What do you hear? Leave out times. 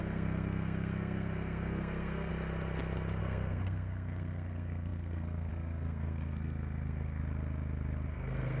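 Honda Varadero XL1000's V-twin engine running under way.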